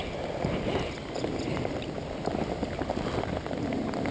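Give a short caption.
Light rain falling on a river: a faint, even patter with many small scattered ticks of drops.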